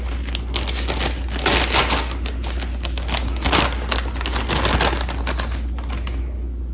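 A zip-top plastic bag crinkling as it is picked up and handled, in irregular crackles that die down about five and a half seconds in.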